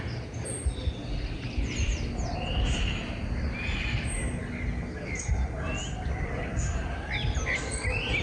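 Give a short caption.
Several birds chirping and calling in a dawn chorus, with some short rising and falling whistled notes, over a steady low background rumble.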